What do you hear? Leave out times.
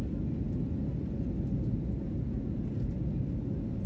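Jet airliner cabin noise during the climb after takeoff: the steady low rumble of the engines and rushing air, heard from inside the cabin.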